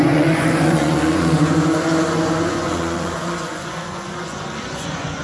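A pack of sportsman modified race cars racing past, several engines at once with overlapping pitches, fading off as the field moves away down the track.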